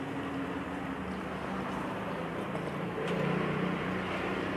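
Passing road traffic, mainly motorbike engines, humming steadily and swelling as one goes by about three seconds in.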